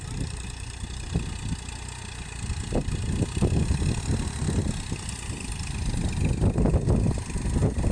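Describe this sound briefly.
Farm tractor's diesel engine running as it tills a flooded rice paddy, a loud, uneven low rumble that rises and falls.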